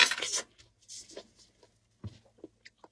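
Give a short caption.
Close-miked eating sounds.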